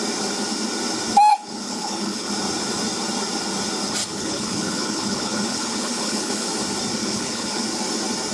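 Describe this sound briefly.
BR Standard Class 4 2-6-4T steam tank locomotive hissing steam as it stands.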